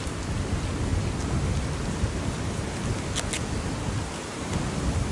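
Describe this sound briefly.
Rain with a swelling low rumble of wind in the open air.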